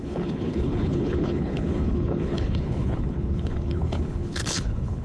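Footsteps on a gravel dirt road with scattered clicks of trekking-pole tips striking the ground, over a steady low rumble. A brief scraping rustle comes about four and a half seconds in.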